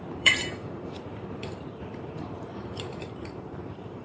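Metal fork clinking sharply once against a stainless steel pot about half a second in, with a brief ring, followed by a few fainter clicks and taps as fish is picked apart in the pot.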